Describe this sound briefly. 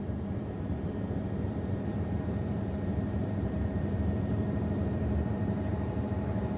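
Helicopter engine and rotor drone: a steady hum with a constant whine over a rushing hiss.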